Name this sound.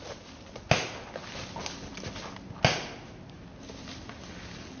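paintball marker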